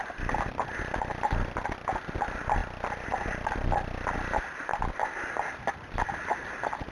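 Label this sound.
horse hooves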